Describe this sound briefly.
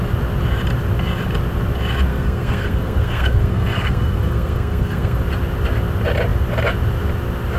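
X-Acto knife blade scraping the seam line off a wet soft-fired porcelain greenware doll head, in short faint strokes. A steady low rumble and hum sit underneath.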